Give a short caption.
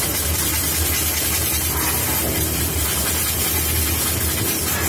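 Paintbrush scrubbing paint around on a polystyrene foam slab: a soft, steady scratchy rubbing.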